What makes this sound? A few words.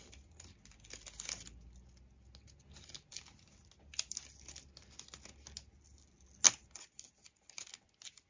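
tape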